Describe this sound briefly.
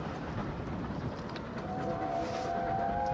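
Steam locomotive working hard as it passes hauling a train of coaches.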